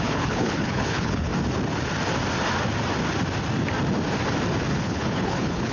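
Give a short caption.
Wind buffeting the microphone over the steady low drone of a tour boat under way.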